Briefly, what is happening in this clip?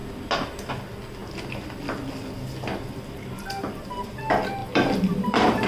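A cooking utensil clinking and scraping against a pan as cooked pasta is stirred into a creamy sauce.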